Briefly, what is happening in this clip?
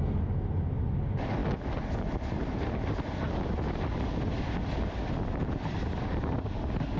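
Wind blasting across the microphone of a camera riding on the outside of a moving freight train, over the steady low rumble of the train running on the rails.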